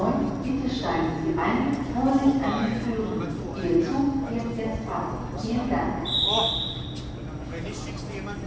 hannover hbf verspätung, gleis 9